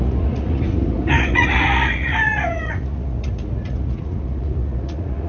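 A rooster crows once, about a second in, one call of about a second and a half that drops in pitch at the end, over a steady low rumble. A few faint clicks come later.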